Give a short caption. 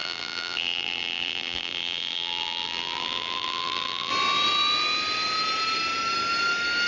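AV-8B Harrier II jet engine whining on the ground, a set of steady high tones.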